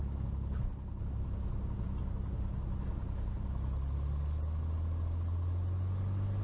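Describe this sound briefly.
Cessna 182S's six-cylinder Lycoming IO-540 engine and propeller running loudly and steadily in the cabin during the takeoff roll.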